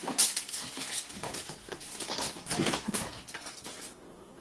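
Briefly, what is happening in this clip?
Mylar butterfly wand toy crinkling and rustling in quick, crackly bursts as it is flicked about for a cat, alongside short animal sounds.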